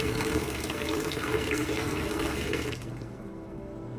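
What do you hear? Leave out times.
Tap water running into a basin in a stainless-steel sink, splashing as it fills.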